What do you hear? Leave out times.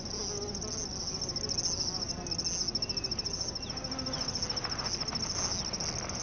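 A steady, high, fast-pulsing chirr from an insect chorus.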